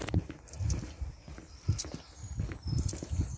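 Footsteps of a person walking on a tarmac lane, about two steps a second.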